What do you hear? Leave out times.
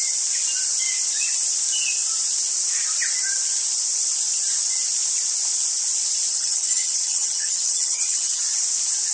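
A steady, high-pitched insect chorus that does not let up.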